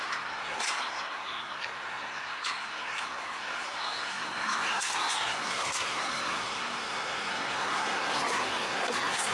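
Aluminum aftermarket dash frame being handled and fitted into a truck cab: about ten short, sharp metal clicks and knocks, spread unevenly, over a steady background hiss.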